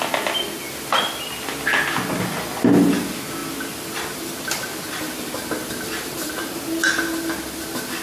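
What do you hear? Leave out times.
Stainless steel plate being handled on a kitchen counter while cornflour is dusted over it and spread by hand: light taps and rubbing.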